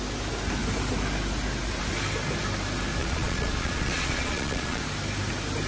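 Automatic hinge-part assembly machine running: a steady mechanical hum and hiss from its pneumatic cylinders and vibratory parts feeders, with soft recurring puffs about every two seconds.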